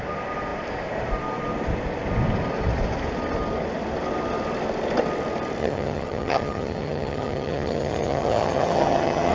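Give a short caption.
Massey Ferguson 1523 compact tractor's diesel engine running as it scrapes slurry.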